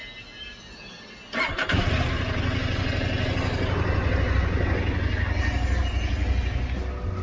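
KTM 890 Adventure R's 889 cc parallel-twin engine started on the electric starter about one and a half seconds in, catching at once and then idling steadily.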